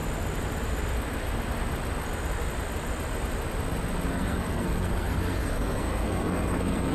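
A low engine drone that grows a little louder in the second half, over a steady low rumbling noise.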